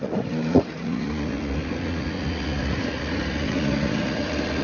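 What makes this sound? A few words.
motorbike engine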